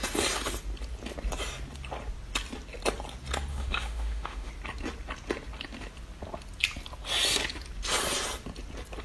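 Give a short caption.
A person eating close to the microphone: biting into and chewing a sauce-glazed chicken drumstick, with irregular louder bites now and then over a faint steady low hum.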